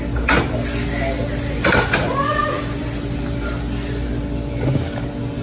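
Metal cookware clatter as a frying pan and utensils are handled: a knock about half a second in, then a louder metallic clank with a brief ring about two seconds in, over a steady low hum.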